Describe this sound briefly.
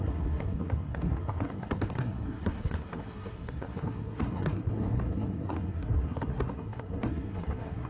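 Fireworks display: aerial shells bursting in quick, irregular succession, sharp bangs and crackles over a continuous low rumble.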